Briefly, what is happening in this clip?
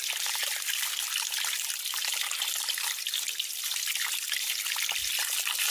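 Water running steadily from a bamboo pipe and splashing onto the rocks and over mussel shells held under the stream.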